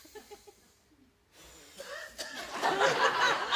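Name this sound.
audience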